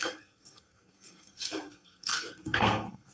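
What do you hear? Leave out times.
Scissors snipping through the edge of a folded banana-leaf packet.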